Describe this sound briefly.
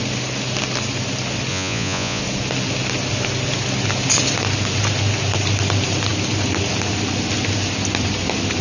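Steady rain falling, with many scattered drops and drips tapping.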